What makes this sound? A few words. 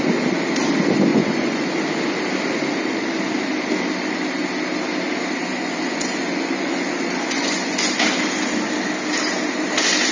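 truck engine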